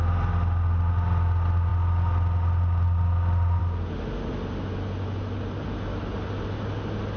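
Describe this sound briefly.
Cessna 140 floatplane's engine and propeller running steadily at power on the water.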